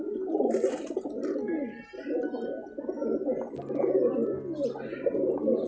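Many domestic pigeons cooing at once, their low coos overlapping in a steady chorus.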